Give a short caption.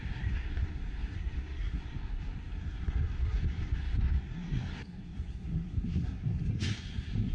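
Wind buffeting the camera microphone in an uneven low rumble.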